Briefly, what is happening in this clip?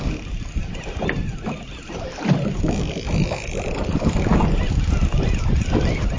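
Wind buffeting the microphone and small waves lapping against the hull of a small boat, an uneven rushing that surges and fades.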